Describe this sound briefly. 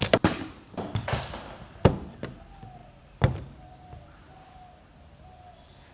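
Plastic toy dinosaurs being set down, knocked together and picked up on the hard lid of a washing machine: about a dozen separate knocks and clacks.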